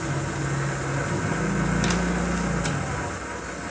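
A low, steady background hum, with two faint, brief rustles about two and three seconds in.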